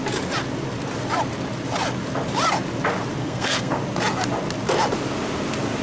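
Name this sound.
ladle scraping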